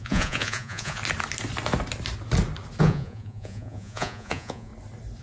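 Plastic-wrapped acoustic foam panels being handled: scattered crinkles and taps from the plastic wrap, with one loud thump about two and a half seconds in.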